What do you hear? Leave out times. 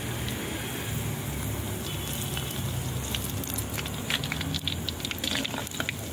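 Cabbage pakoras sizzling steadily as they deep-fry in hot oil in a clay pot, with a metal spoon scraping and knocking against the pot now and then as they are turned and lifted out.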